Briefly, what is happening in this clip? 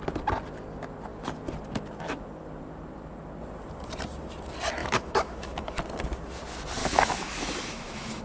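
Bubble wrap and plastic bags crinkling and rustling as a new electric hotpot-and-grill cooker is unpacked, with scattered clicks and knocks from the pan being handled.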